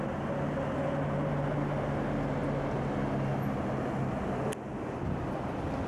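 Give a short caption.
A vehicle running steadily: a low, even motor hum over travel noise.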